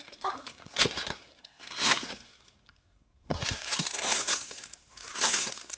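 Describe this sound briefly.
Gift wrapping paper and packaging being torn and crumpled in repeated rustling bursts as a present is unwrapped.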